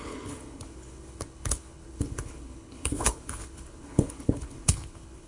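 Small wooden model-kit pieces clicking and tapping against each other as they are handled and worked into notches, in irregular sharp clicks.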